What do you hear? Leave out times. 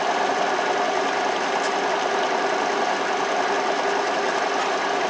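Milling machine plunging a large shop-made two-flute 2-inch ball nose end mill straight into mild steel without a pilot hole.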